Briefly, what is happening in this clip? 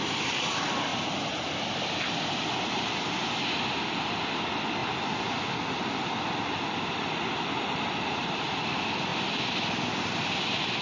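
River water pouring over a long low weir and rushing through rapids between rock shelves: a steady, even rush of water.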